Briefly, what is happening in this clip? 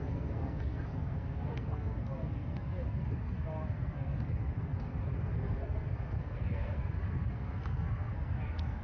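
Steady low rumble under faint, indistinct voices.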